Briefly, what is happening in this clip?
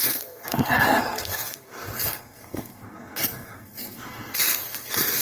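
Footsteps crunching and rustling through dry fallen bamboo leaves on a path, at an uneven walking pace.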